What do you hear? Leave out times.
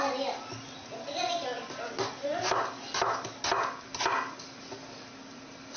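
Knife chopping peeled winter melon (wax gourd) on a wooden cutting board, about seven sharp knocks of the blade on the board.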